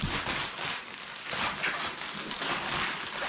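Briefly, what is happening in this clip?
A cardboard shipping box being cut and worked open.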